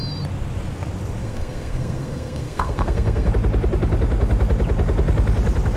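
A couple of bird chirps at the start over outdoor background sound. About two and a half seconds in, after a click, a helicopter rotor sound starts up as a fast, steady chopping pulse and keeps going.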